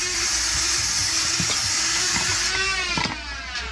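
A steady mechanical whir, like a motor-driven shop tool running, that stops about three seconds in with a brief rising whine.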